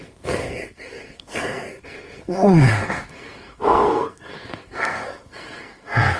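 A man breathing hard from exertion, with short, noisy breaths about once a second. A groan falling in pitch comes about two seconds in, and a shorter one comes near the end.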